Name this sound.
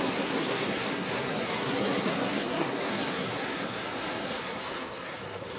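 boat wind noise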